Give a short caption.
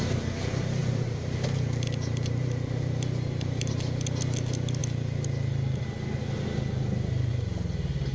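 Polaris RZR XP 1000 side-by-side's 999 cc parallel-twin engine running under load on a rough dirt trail.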